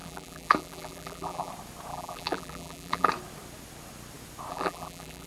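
Dry dead branches knocking and scraping against each other as they are stacked onto a motorbike: a handful of faint, sharp knocks, the loudest just under a second in.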